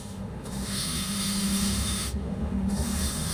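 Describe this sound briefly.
A small steel jack part pressed against a spinning abrasive polishing wheel on an electric bench buffing motor: a steady hissing rub over the motor's hum. The rub breaks off and starts again many times as the part is lifted and turned.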